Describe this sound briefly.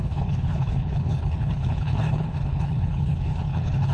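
Turbocharged drag car's engine running steadily as the car rolls along after a pass: a loud, even, deep drone with no hard revving.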